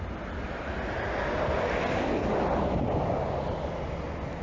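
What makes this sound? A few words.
jet engine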